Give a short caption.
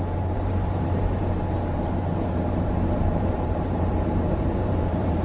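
Steady engine hum and tyre road noise of a car driving along at an even pace, heard from inside the cabin.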